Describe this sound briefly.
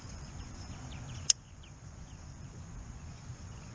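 Small birds chirping in quick, short high notes over a steady low rumble.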